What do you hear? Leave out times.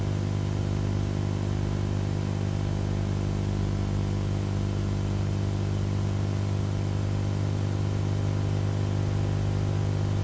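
Steady hum with constant hiss: background noise of an old film soundtrack with no other sound on it.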